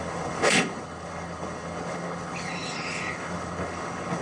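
A single sharp click of a 3-iron striking a golf ball off a range mat, about two-thirds of a second in.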